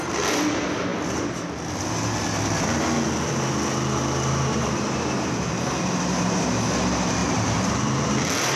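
Wolf's Head Oil monster truck's supercharged V8 engine revving up and down as the truck drives across the dirt arena floor.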